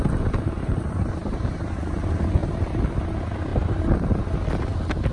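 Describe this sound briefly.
Riding in a Toyota FJ40 Land Cruiser over loose, rutted sand: a steady low engine rumble and wind buffeting the microphone, with scattered knocks and rattles from the vehicle.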